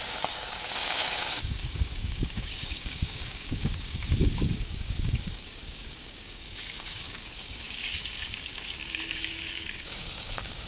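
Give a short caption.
Fish steaks sizzling as they fry in hot oil in an iron kadhai.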